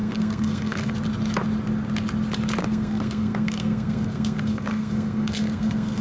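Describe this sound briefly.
Fresh, hard blocks of gym chalk being squeezed and crumbled by hand, giving a dense, irregular run of crunches and crackling snaps. A steady low hum runs underneath.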